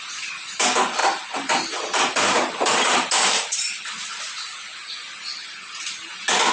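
Metallic clattering and knocking as aluminum framing pieces and a hand tool are handled on a tiled floor: a quick run of sharp knocks about a half to three and a half seconds in, and another short burst near the end.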